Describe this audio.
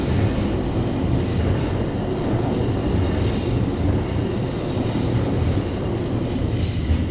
Soundscapes > Urban
Subway Train Passing
Sound of the tunnelbana (local subway) passing twice up close, at about 10m away and then a tramway passing in between further away. Distant highway in the background. Recorded in 6 channels surround, L, R, Ls, Rs, Lt and Rt. The uploaded file has10 channels to easily fit into a Dolby Atmos bed track in the following channel layout: L, R, C, LFE, Ls, Rs, Lr, Rr, Lt, Rt. The C, LFE, Lr and Rr are left empty. Try panning the surrounds into the rear channels to get a more immersive sound.